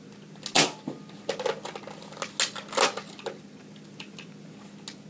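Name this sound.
toy dart blaster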